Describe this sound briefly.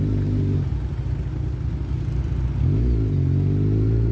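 Kawasaki Z1000 inline-four engine idling at a stop.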